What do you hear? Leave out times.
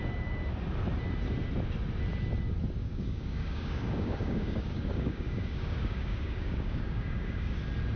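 Diesel engine of a SANY SY500 excavator running hard under load while loading trucks, with a reversing alarm beeping at an even pace over it.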